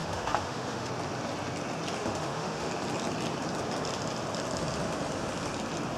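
Several HO-scale model trains running on metal track: a steady rolling rush of small wheels and motors, with light scattered clicks and one sharper click about half a second in.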